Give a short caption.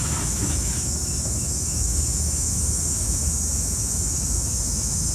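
Steady high-pitched insect chorus.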